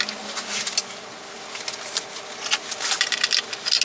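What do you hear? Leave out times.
Wires and small switches being handled and pushed into a plastic electrical junction box.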